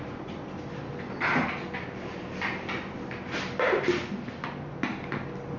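Kitchen handling sounds: several short knocks and clatters of containers and utensils, spaced irregularly, over a faint steady hum.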